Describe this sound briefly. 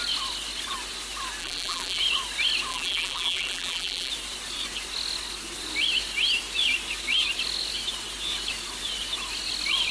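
Night chorus of frogs and insects at the water: repeated bouts of short, high, downward-sweeping calls over lower chirps.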